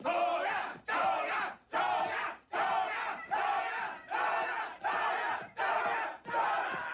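A crowd chanting "Toga! Toga!" in unison, a shout a little faster than once a second, about ten times.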